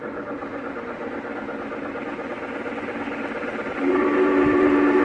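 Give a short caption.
Sound system of an MTH 1 gauge Challenger steam locomotive model running with a train.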